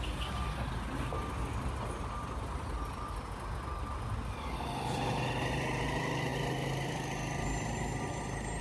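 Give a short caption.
Reversing alarm on a construction vehicle beeping in one high tone at an even pace, over the steady rumble of heavy truck engines.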